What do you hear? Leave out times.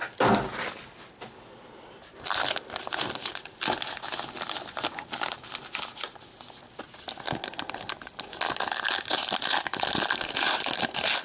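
Sealed Panini Select trading-card box being torn open and its foil card packs crinkling as they are pulled out and handled.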